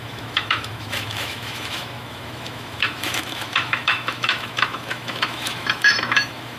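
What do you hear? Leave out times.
Irregular metallic clinks and taps of tools and parts against an open rear differential's housing during teardown.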